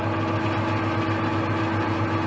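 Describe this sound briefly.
Metal lathe running steadily while a turning tool faces the tapered seat off a wheel nut, taking it down flat so a washer will sit on it. It makes a loud, even hum with a strong steady tone that does not change.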